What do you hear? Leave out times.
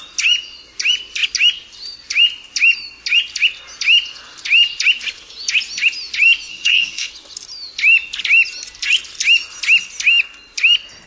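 Eurasian nuthatch calling.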